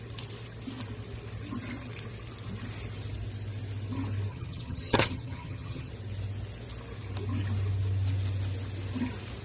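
Coarse granular bonsai soil trickling from a soil scoop into a plastic pot, then rustling and crunching as fingers press it in around the roots. One sharp tap about five seconds in, over a steady low hum.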